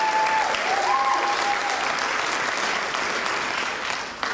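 Audience applauding, with two held shouts rising over the clapping in the first two seconds. The applause thins and dies away near the end.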